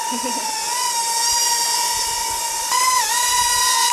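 Small FPV drone's motors and propellers giving a steady high whine over a hiss. The pitch lifts slightly about a second in, then rises sharply about three seconds in and dips with a throttle change.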